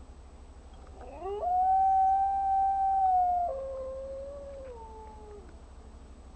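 Wolf howling: one long howl that slides up, holds a steady note, drops abruptly to a lower note partway through, then falls away.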